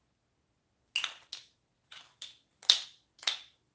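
About six sharp, light clicks in quick, uneven succession, starting about a second in, from small hard objects being handled and knocked together.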